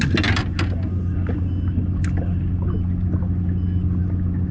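Boat motor running with a steady low hum, with a brief clatter of knocks and rattles in the first second.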